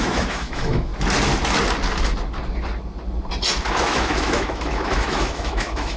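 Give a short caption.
Plastic wrapping crinkling and rustling as it is pulled off a foam mattress, with irregular sharper crackles scattered through it.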